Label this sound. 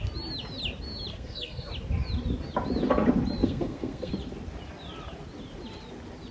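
chicken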